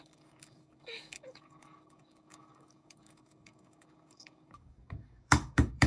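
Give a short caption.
Hard-boiled egg shell crackling and flaking off as it is peeled by hand.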